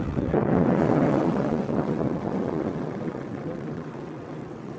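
Wind buffeting the microphone and water rushing against a moving boat at sea: a loud rush that swells about half a second in and eases off over the next two seconds.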